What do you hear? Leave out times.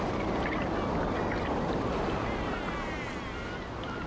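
Sea waves breaking close to a seawall and washing over the promenade.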